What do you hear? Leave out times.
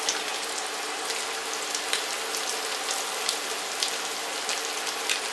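Breaded chicken pieces frying in hot oil in a pan: a steady sizzle with frequent small crackles and pops.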